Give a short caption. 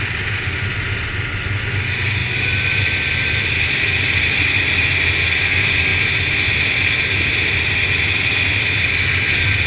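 Snowmobile engine running steadily while the sled travels along a snow trail.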